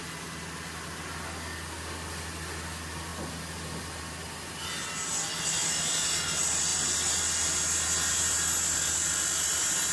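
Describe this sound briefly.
Woodmaster WM-1325RS CNC router's circular saw blade running and cutting through a board.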